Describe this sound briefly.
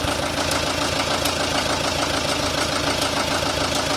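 Fahr D180H tractor's diesel engine idling steadily with an even, rapid beat.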